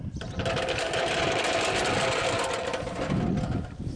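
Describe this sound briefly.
A hand-pushed Rust-Oleum striping machine rolling past over rough, gravelly asphalt.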